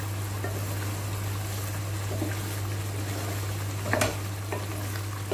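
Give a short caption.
Thick tomato-paste sauce with chicken pieces bubbling in a pot over high heat while a wooden spoon stirs it, reducing it to a thick, sticky consistency.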